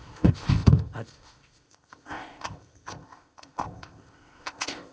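A run of knocks, thunks and clicks from hands working inside a gas furnace cabinet around the inducer motor, with the heaviest knocks in the first second and a few sharp clicks near the end.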